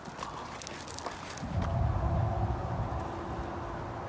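Footsteps crunching on a gravel trail with timber steps, a few sharp clicks in the first half. From about halfway, wind rumbles on the microphone.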